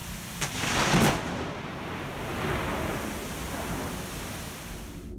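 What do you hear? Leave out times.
Thunder rumbling under heavy rain.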